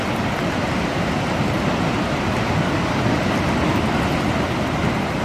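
Winter surf breaking among offshore rocks: a steady, low rushing noise of the waves that swells slightly midway.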